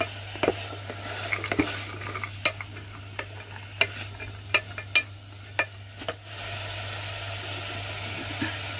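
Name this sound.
frying food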